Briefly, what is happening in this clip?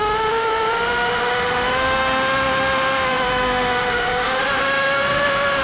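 The four DYS 1306 3100 kV brushless motors of a micro racing quadcopter, spinning GemFan 4045 props, heard from the onboard camera as a continuous buzzing whine.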